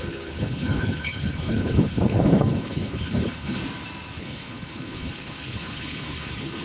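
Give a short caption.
Steam whistle of a 4-6-2 Pacific steam locomotive, several notes sounding together, blowing the grade-crossing signal: long, long, short, long. Afterwards come a rough rumbling and a steady hiss from the distant engine.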